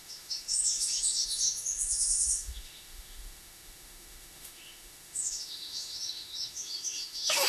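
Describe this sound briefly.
Tennessee warbler singing: about four songs of high, rapid chipping notes that run into quick trills, with pauses between them. A faint low rumble lies beneath.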